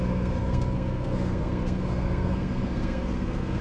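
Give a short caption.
Valtra N91 tractor's diesel engine running steadily under load while ploughing, heard from inside the cab.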